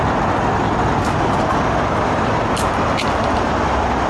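Steady rushing outdoor noise, with two faint clicks a little after the middle.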